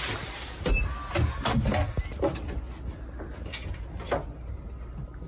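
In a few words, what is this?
handling noise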